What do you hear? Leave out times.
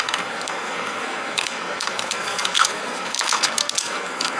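Hard plastic parts of a 2001 Robots in Disguise Optimus Prime toy clicking and rattling in the hands as its gun is worked into the storage spot on the vehicle.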